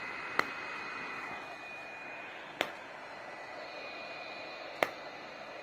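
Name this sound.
IPL epilator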